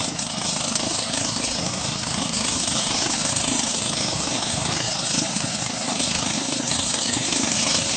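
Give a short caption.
Boat engine of a motorized dugout canoe running steadily at cruising speed, with water rushing past the hull and wind noise. The rushing and wind turn choppier in the later part.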